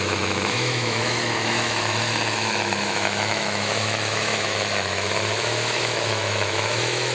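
Ford pulling tractor's diesel engine running flat out at a steady pitch under the load of the weight sled.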